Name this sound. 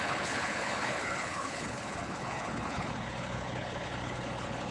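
truck engine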